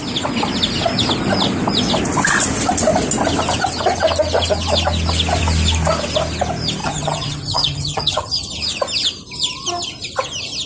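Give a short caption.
A brood of native chicks peeping constantly in rapid, high, falling cheeps, while a hen clucks lower.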